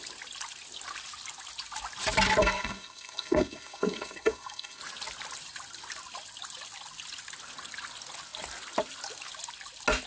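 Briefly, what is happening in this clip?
Machete chopping a green bamboo pole: sharp single strikes in runs of several.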